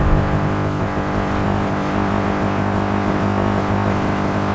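Steady electrical hum and buzz from an electric guitar rig: a stack of even, unchanging tones with hiss above.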